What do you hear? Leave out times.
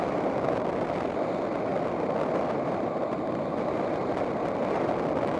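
Steady rush of airflow over the camera microphone in paraglider flight.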